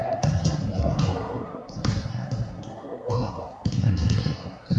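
Basketball being dribbled on a hardwood gym floor, a run of irregular bounces with a lull about three seconds in.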